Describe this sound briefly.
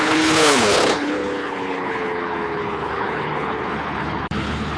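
BMW M4 Competition's twin-turbo straight-six running through an M Performance Exhaust as the car accelerates and drives past. The engine note climbs and drops in pitch several times as it revs and eases off.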